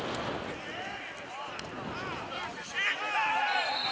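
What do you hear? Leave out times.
Players and spectators shouting and calling out at a football match.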